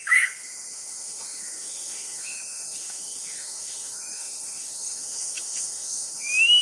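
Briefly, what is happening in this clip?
White-rumped shama singing in spells of loud whistled phrases with quick rising and falling notes, separated by pauses, over a steady high hiss.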